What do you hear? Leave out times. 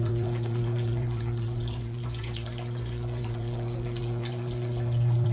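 Electric ear irrigator running.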